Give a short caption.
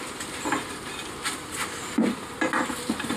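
Honeybees buzzing around an opened hive, with scattered wooden knocks and clatters as the hive's frames and the wooden battens of the hive cloths are handled.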